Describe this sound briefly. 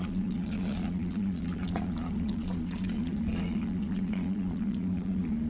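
A steady low electrical hum from a running appliance, with faint clicks and scrapes of metal tongs against a pot as pasta is lifted out.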